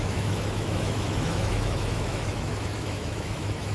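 Flash floodwater from heavy rain rushing down a paved street as a fast, muddy torrent: a steady, even rushing of water.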